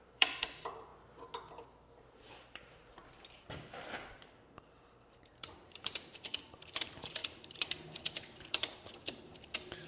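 Metal-on-metal clicking and rattling of a clamp and the lathe chuck being worked by hand while the pulley is clamped in place: a few scattered clicks, then a quick irregular run of sharp clicks in the second half.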